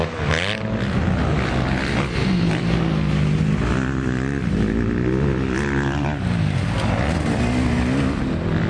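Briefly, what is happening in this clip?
Motocross bike engines revving hard and easing off again and again as riders take jumps on a dirt track.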